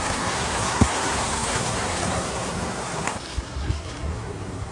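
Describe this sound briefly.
Land Rover Defender driving over a rough, stony road with water running across it: a steady wash of tyre and water noise.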